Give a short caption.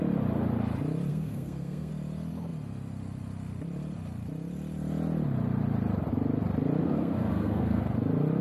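GPX Moto FSE300R dirt bike engine revving up and down with the throttle while riding.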